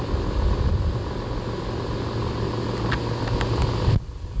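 Wind rumbling on the camcorder microphone over a steady low hum and hiss, with a few faint clicks; the noise drops off abruptly about four seconds in.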